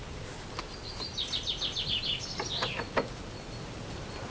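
A small songbird singing: a fast run of high notes falling in pitch, lasting about a second and a half, then a short flourish. A few sharp clicks and knocks follow about three seconds in, over steady outdoor background noise.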